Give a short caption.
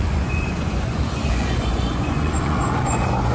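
Slow city road traffic.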